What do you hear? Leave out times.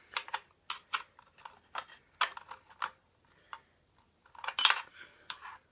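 Bosch CS10 circular saw being handled for a blade change: a string of sharp clicks and metallic clinks from its parts.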